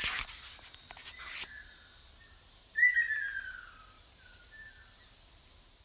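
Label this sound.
insect buzz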